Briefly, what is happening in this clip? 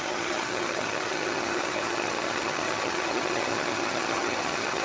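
Electric heat gun running: its fan blows a steady rush of hot air with a low motor hum, shrinking heat-shrink tubing over a soldered wire joint.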